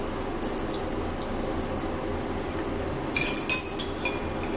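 Metal spoons clinking against ceramic bowls, a quick cluster of ringing clinks about three and a half seconds in, with a few lighter scrapes before it, over a steady low hum.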